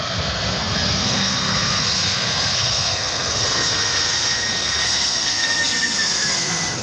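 Twin-engine jet airliner coming in low overhead on approach. A loud, steady rush of turbofan engine noise builds as it nears, with high whining tones over it that dip slightly in pitch and fade near the end as it passes over.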